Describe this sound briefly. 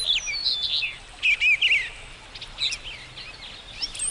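Wild birds calling outdoors.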